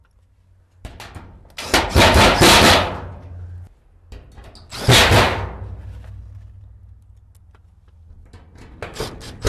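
Cordless drill-driver running in several short bursts, driving screws through the steel gable piece into the shed's wall channel, with a fast rattle from the metal sheeting.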